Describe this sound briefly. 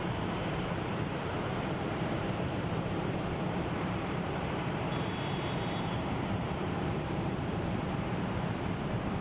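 Jet airliner engines running steadily.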